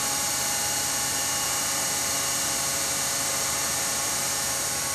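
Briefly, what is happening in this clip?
Internal grinding attachment of a TOS BU28 cylindrical grinder running: its high-speed spindle and drive motor give a steady, high whine with a hum underneath.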